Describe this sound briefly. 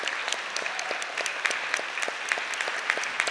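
Audience applauding.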